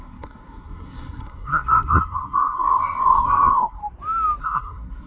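A person whistling a wavering tune for about two seconds, followed by a short phrase of a couple of notes. A few soft knocks are heard along with it.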